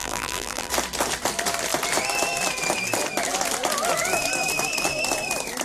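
Audience applauding with dense, steady clapping, with voices cheering over it.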